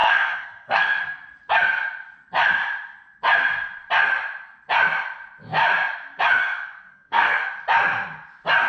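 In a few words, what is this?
puppy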